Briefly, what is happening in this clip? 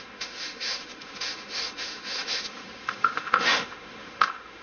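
Hobby knife blade scraping and twisting in a small hole in a plastic model hull, reaming it out to fit a magnet.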